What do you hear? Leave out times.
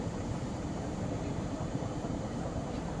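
A vehicle engine idling, a steady rumble with a constant hiss over it.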